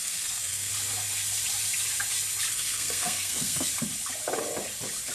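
Tap water running steadily into a sink as bass fillets are rinsed by hand, with small splashes and knocks of handling.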